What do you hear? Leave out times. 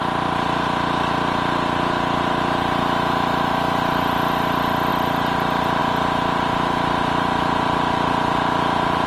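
Air Venturi 4500 PSI high-pressure air compressor running steadily while it fills a PCP air rifle's tank.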